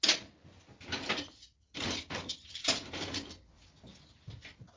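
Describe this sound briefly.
Scraping and rubbing from hand tile-setting on a wall: ceramic tiles worked into adhesive and fitted with leveling clips.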